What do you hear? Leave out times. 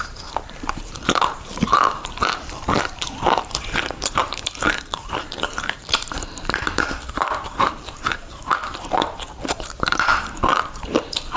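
Close-miked biting and chewing of a white slate bar: a dense, irregular run of sharp crunches as the brittle stone snaps and is ground between the teeth.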